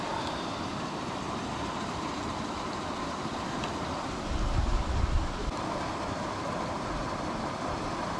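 Fish-pond paddlewheel aerator running: a steady churning of water with a faint steady tone, and a brief low rumble about four and a half seconds in.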